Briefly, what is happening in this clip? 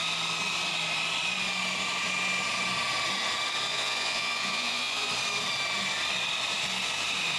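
Handheld electric rotary polisher with a buffing pad running at a steady high whine while buffing the metal side of a flatbed deck.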